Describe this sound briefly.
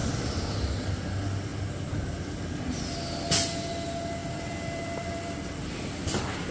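Toilet-paper and kitchen-towel converting line running: a steady machine rumble.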